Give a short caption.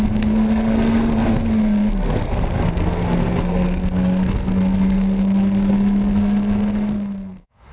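Peugeot 207 THP's 1.6-litre turbocharged four-cylinder engine: revving up and down several times in quick succession.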